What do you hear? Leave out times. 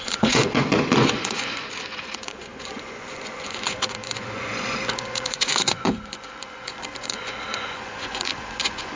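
Fireworks going off.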